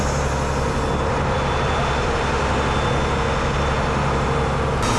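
Fishing boat's diesel engine running steadily under way, a deep, even hum.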